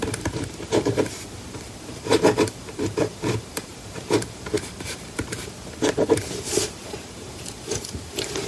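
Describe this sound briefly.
Pen writing on paper: faint scratching in irregular short strokes, with light taps.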